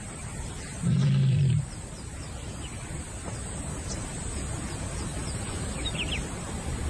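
A lion gives one short, low call, under a second long, about a second in, over a steady outdoor background with a few faint high chirps near the end.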